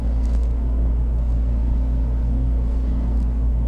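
A steady low mechanical hum, with a few faint clicks about half a second in and again past three seconds.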